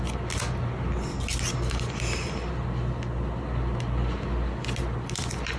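Glossy Golden Universal Tarot cards being handled one after another: scattered light clicks and a brief soft swish as a card is moved to show the next, over a steady low hum.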